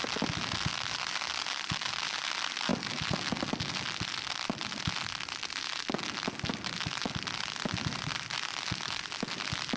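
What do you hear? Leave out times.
Firework fountains and a burning lancework sign hissing steadily.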